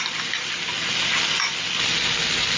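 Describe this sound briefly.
Onions and peppers sizzling in oil in a frying pan, a steady hiss.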